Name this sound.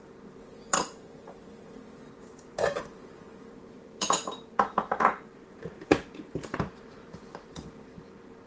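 blender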